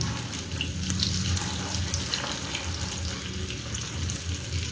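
Egg-coated potato-and-vegetable cutlets sizzling as they shallow-fry in hot oil in a pan: a steady hiss with small scattered pops and crackles.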